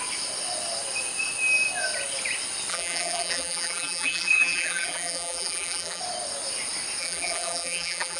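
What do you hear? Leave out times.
Natural garden ambience.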